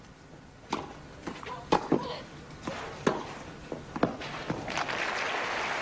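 Tennis rally on a clay court: racket strikes on the ball about once a second, with softer knocks between them, and the crowd breaks into applause near the end.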